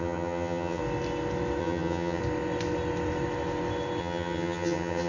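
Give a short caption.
Steady machine hum made of several constant tones, like a running motor or appliance in the room.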